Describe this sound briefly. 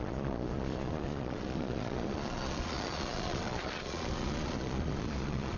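Steady rush of wind buffeting the microphone of a moving motorcycle, with the motorcycle's running noise underneath.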